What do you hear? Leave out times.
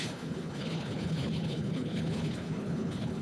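Container gantry crane machinery running.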